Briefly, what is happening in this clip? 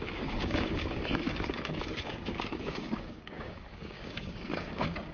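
Full-suspension mountain bike riding fast down a rough dirt forest trail: steady tyre noise on dirt with continual rattling and knocking from the bike over roots and bumps.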